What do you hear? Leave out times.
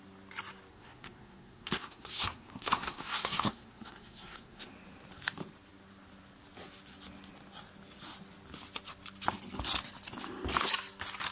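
Folded copy paper rustling and crinkling under the fingers as a paper airplane is creased and shaped by hand: scattered short crackles and swishes, with a faint steady hum beneath.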